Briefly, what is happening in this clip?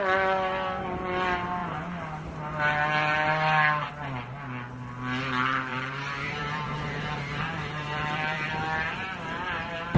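Peugeot 206 rally car engine at speed, fading as the car pulls away, its pitch sinking. After an abrupt cut it comes back loud and close, with revs rising and falling through gear changes.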